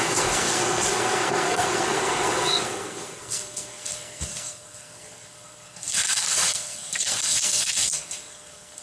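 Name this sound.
pouring sauce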